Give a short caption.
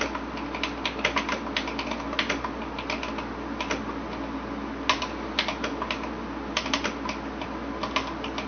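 Typing on an LCK75 custom mechanical keyboard fitted with lubed and filmed C3 Kiwi tactile switches, lubed C3 stabilizers and Drop MT3 Jukebox keycaps: a continuous run of keystrokes.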